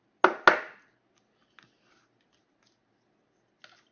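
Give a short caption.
Trading cards being handled on a table.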